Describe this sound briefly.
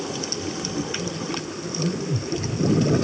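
Underwater sound on a scuba dive.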